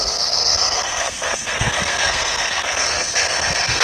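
Steady high-pitched drone of insects over an even background hiss, with no distinct events.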